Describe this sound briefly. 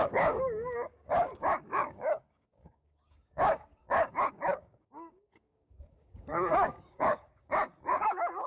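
A wolf dog and a husky–German shepherd mix play-fighting: barks, yips and wavering whine-growls in quick clusters.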